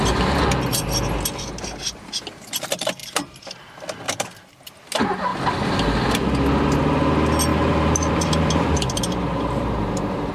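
An old Ford car's engine is cranked on the starter for about five seconds, then catches about five seconds in. It revs briefly and settles into a steady idle. This is a first start after standing in a barn, on a freshly fitted battery.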